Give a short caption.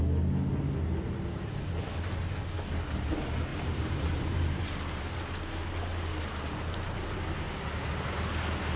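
Four-wheel-drive vehicle driving on a dirt track: a steady low engine drone under road and tyre noise.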